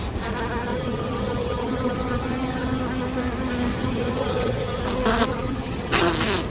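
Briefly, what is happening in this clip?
Honey bees buzzing over the open top bars of a hive: a steady hum that breaks off briefly and returns.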